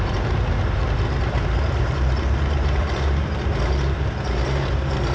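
John Deere 4455 pulling tractor's six-cylinder diesel idling steadily with a deep low rumble, the tractor at rest after its pull.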